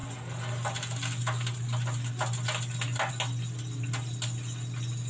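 A washing machine running with a steady low hum, while the oil heating in a wok gives scattered small crackles and pops.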